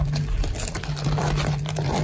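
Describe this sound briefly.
Freshly baked Ramazan pide flatbread being torn apart by hand: faint, irregular crackling and tearing of the crisp crust and soft crumb.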